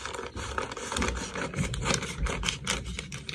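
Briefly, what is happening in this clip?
Scissors snipping through a plastic mailer bag, a quiet, irregular run of small clicks and cuts with the bag rustling in between.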